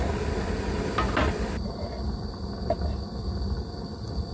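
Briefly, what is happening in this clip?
Scattered sharp clicks and clinks of cookware and utensils being handled, over a faint steady hiss with a thin high whine.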